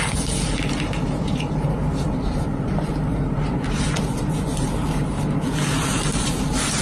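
Rustling and rubbing as a cloth slogan banner with holographic glitter lettering is handled and slid out of its sleeve, in short scattered scrapes over a faint steady low hum.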